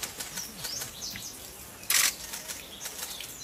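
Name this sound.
hiss bursts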